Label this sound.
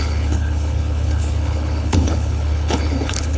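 hum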